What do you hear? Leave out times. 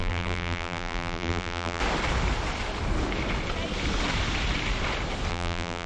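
Wind rumbling on the microphone of a skier running downhill at speed, with the steady hiss of skis sliding over snow.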